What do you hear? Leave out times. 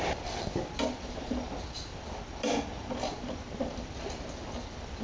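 Clicks and knocks from hands working wiring connectors in a tractor's engine bay.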